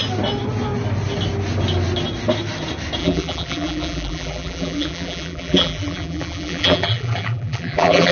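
A metal tray being scrubbed by hand in a plastic basin of water: steady rubbing with short clicks, and a louder clatter near the end.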